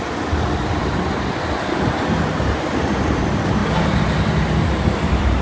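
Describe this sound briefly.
Street traffic.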